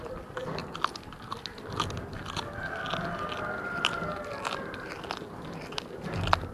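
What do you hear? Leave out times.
A cat crunching and chewing raw chicken feet, cracking the bones with irregular sharp cracks.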